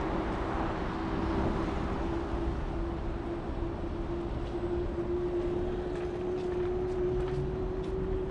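Lime electric bike being ridden over a bumpy road: a steady whine from the assist motor, creeping slightly higher in pitch in the second half, over wind and rumbling road jolts.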